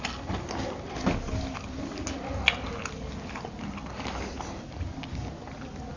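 People eating chicken biryani by hand off banana leaves: chewing and mouth sounds, with small clicks and rustles as fingers work the rice on the leaves. A few sharper clicks stand out, one about two and a half seconds in and one near the end.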